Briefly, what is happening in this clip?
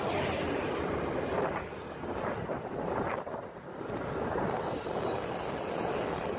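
Wind rushing over the microphone on a moving motorcycle, mixed with the motorcycle's engine and road noise, loud and steady throughout.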